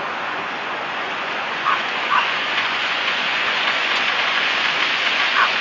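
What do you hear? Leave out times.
Steady hiss of outdoor lakeside ambience, with three brief higher sounds.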